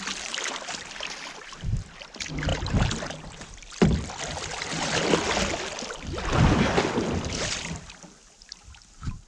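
Kayak paddle strokes splashing and swishing through calm water, repeating about every second.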